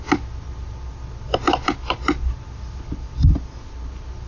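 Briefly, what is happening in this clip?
Scattered clicks and taps of a computer keyboard and mouse.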